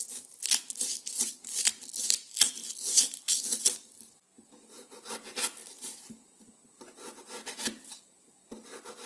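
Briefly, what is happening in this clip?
Raw potato and winter melon being cut with a knife and peeled with a hand peeler, close up: runs of crisp slicing strokes and stretches of dense scraping, changing abruptly several times.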